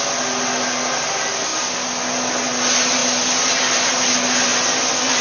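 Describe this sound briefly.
Steady motor whine of rug-cleaning equipment running.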